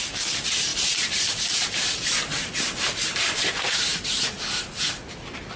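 Sandpaper rubbed by hand back and forth over a flat panel in quick, steady strokes, dying away about five and a half seconds in.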